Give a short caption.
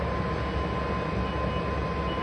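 Boeing 737-800 airliner running steadily at the stand before pushback: a constant whine over a broad jet rumble.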